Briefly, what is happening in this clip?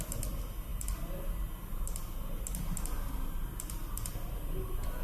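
Scattered clicks from a computer mouse and keyboard, about a dozen single clicks at irregular intervals, over a steady low hum of room noise.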